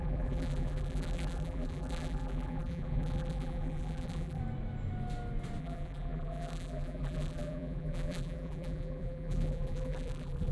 Linz, Harbach, Tram - tram ride
tram ride on line 1 towards University
(Sony PCM D50, OKM2)
Oberösterreich, Österreich